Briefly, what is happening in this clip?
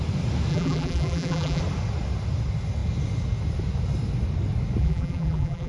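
Jet airliner's engines spooling up to takeoff power with a faint rising whine, building into a loud steady rumble as the aircraft starts its takeoff roll.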